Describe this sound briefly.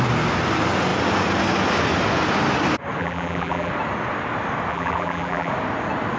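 Downtown city street noise: steady road traffic and passing vehicles.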